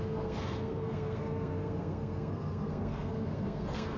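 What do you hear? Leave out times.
Diesel engine of a Hitachi Zaxis 210F amphibious excavator running steadily under load as it digs, heard from the machine, with a steady higher hum over the engine note. A few sharp knocks.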